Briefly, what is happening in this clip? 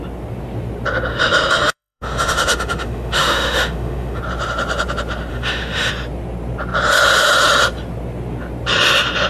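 A person panting heavily and gasping for breath, out of breath.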